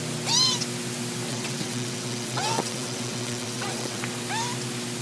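Three-week-old kittens mewing faintly: several short, high squeaks that rise and fall, the loudest about half a second in. A steady low hum runs underneath.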